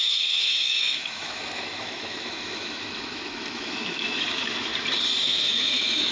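Scuba diver breathing through a regulator underwater: two loud hissing breaths about five seconds apart, with quieter bubbling between.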